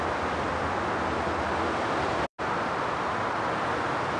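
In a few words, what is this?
background noise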